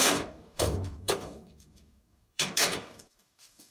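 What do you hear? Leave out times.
Steel ball-bearing drawer slides being unhooked from the slotted side panels of a steel tool cabinet and handled: many irregular metallic clicks, clanks and rattles, some of them ringing briefly.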